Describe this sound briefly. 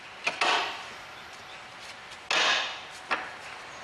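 Sharp knocks and clicks from the lower wishbone being fitted loosely to the front hub carrier.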